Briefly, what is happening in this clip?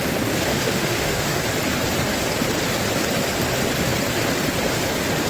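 Shallow rocky stream rushing steadily over stones and small rapids, an even, unbroken water noise.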